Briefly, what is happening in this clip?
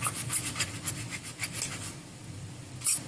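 Small rubber eraser, shaped like a chocolate frog, rubbing back and forth over pencil writing on a paper notepad.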